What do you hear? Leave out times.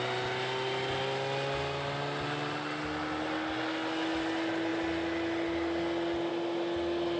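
Evinrude outboard motor on a small fishing boat pulling away under throttle.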